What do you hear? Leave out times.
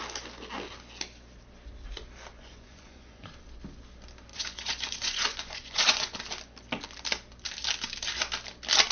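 Foil trading-card pack wrappers crinkling and tearing as packs are opened by gloved hands, with cards slid out and handled.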